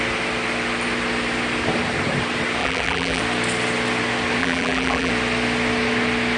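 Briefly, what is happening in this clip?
Steady mechanical hum with a low drone.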